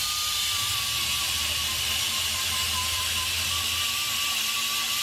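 Pneumatic hand tool running at speed against the front wheel hub: a steady high air-motor whine, wavering slightly in pitch, over a loud rush of exhaust air.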